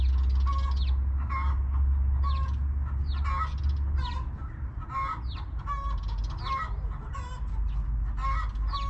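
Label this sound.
chicken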